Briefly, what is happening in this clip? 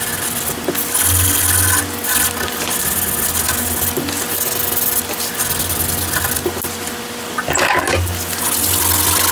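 Hand sanding a wooden knife handle with a strip of flexible sandpaper.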